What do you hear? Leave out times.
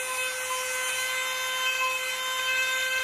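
A small high-speed power tool running with a steady whine.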